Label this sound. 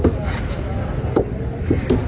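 knife chopping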